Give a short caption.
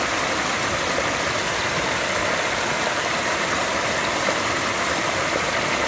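Water of a shallow stream spilling over a small stepped weir: a steady, even rush.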